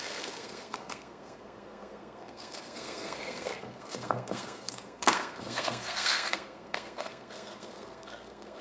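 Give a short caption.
Paper being worked with a pencil, a wooden ruler and a utility knife on a board: scraping and rubbing as an edge strip is trimmed off a paper folder along the ruler.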